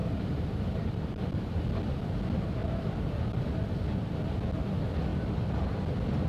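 Steady low mechanical rumble inside an MRT station, heard while riding a moving escalator, with a faint steady hum above it.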